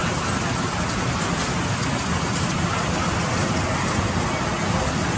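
Large vertical band saws running in a sawmill, a steady loud machine noise with a low hum, as wood is fed through the blade.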